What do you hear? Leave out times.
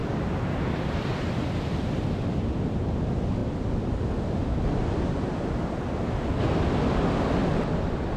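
Heavy surf breaking on a beach, with wind buffeting the microphone.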